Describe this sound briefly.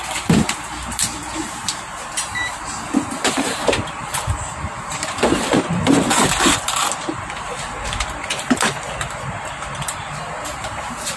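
Small tools, wires and parts clicking and clattering as they are handled in a workbench drawer, with scattered knocks.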